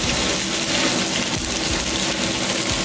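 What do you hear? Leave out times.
Wagyu beef strips sizzling steadily on a hot ridged grill plate over a portable gas stove.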